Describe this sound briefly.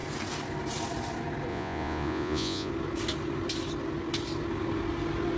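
Cooking utensil clinking against metal several times as boiled green beans are lifted out of the wok into a steel pan, over a steady kitchen roar.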